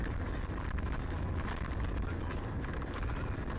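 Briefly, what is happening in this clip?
Steady, loud running noise of a car on the road: engine hum and rumble with wind and road noise, and no distinct impacts.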